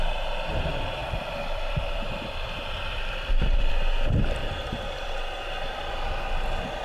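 Underwater sound through a GoPro's waterproof housing: a steady muffled hum with a few low dull thumps, the loudest a little past halfway.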